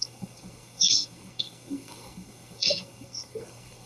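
Two short, sharp clicks, one about a second in and one just before three seconds, over a very faint steady low hum.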